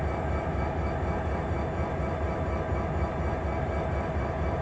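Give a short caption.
Norfolk Southern diesel-electric locomotive standing still with its diesel engine running, a steady low drone with a steady hum above it.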